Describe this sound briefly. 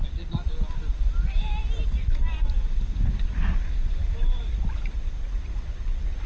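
Shallow stream water running and splashing around inner tubes drifting downstream, with a steady low rumble on the action camera's microphone.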